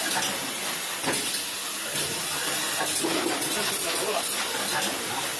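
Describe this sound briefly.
Automatic tray former, a box-folding machine, running as it folds cardboard fruit boxes.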